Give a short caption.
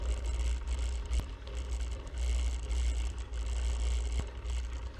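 Wind buffeting the microphone of a bike-mounted action camera while riding along a paved road: a steady low rumble that swells and fades, over a hiss of rolling tyres and air.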